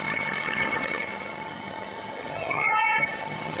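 A single loud, high-pitched shout about three seconds in, rising in pitch and then held briefly, over a low street-noise background with a few faint sharp cracks in the first second.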